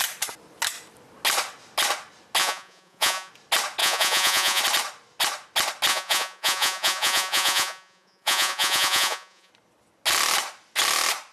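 Electric airsoft rifle, an MCX Virtus-style AEG, firing. A string of single semi-automatic shots gives way to rapid full-auto bursts; the longest burst, near the middle, lasts about a second and a half, and a few shorter bursts follow.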